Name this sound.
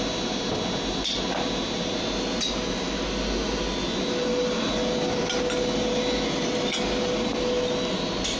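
rooster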